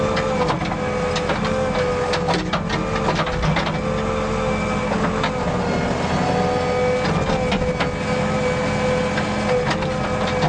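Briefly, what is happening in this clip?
JCB 3DX backhoe loader's diesel engine running under load, heard from the operator's seat, while the backhoe arm digs. Its note dips and recovers as the hydraulics are worked, with scattered knocks and scrapes throughout.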